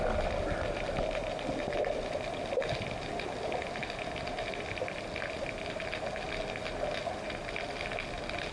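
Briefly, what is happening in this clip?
Underwater ambience heard through a diving camera's housing during a freedive descent.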